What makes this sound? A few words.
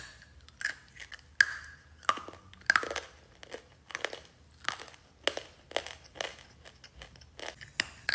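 clay chewing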